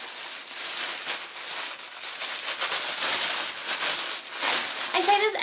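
A clear plastic packaging bag crinkling and rustling continuously as it is handled and pulled open.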